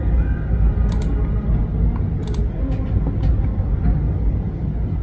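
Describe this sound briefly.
A handful of sharp, separate clicks over a steady low hum.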